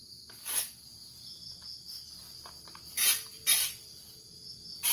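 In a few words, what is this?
leaf rustling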